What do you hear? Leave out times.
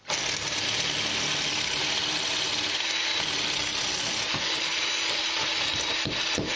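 Cordless drill boring into a concrete block wall.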